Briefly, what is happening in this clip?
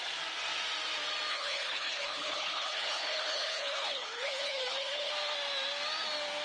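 DeWalt 60-volt brushless battery chainsaw cutting through a thick log.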